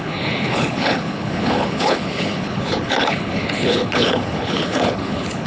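Knife cutting and scraping through raw remora fillets on a cooler lid: short clicks and scrapes about once a second, over a steady background hiss.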